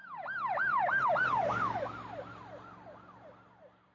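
Emergency-vehicle siren in a fast yelp, sweeping up and down about three times a second over a faint low hum. It swells in the first second and a half, then fades out.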